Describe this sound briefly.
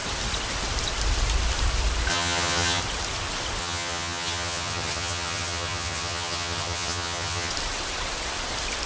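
Steady rain-like hiss of falling rain.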